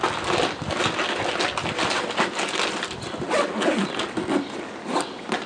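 Rustling fabric of a nylon backpack and small knocks of gear being handled as a tablet is slid into the pack, a busy, irregular run of rustles and clicks.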